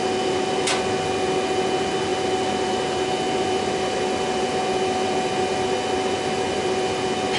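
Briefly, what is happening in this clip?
HP Designjet 5000ps large-format printer sitting with a finished print, its fans humming steadily while it waits to cut the sheet.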